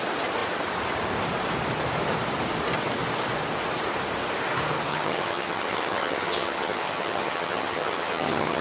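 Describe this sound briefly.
Gentle rain falling steadily: an even hiss with scattered single drops ticking.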